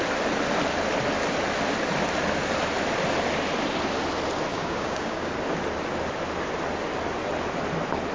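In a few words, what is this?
river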